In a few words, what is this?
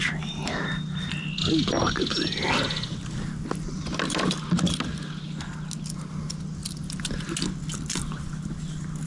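fish splashing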